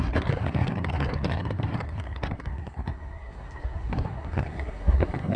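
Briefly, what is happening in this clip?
Mercedes-Benz E63 AMG (W212) naturally aspirated V8 running at highway speed under a steady rush of wind and road noise.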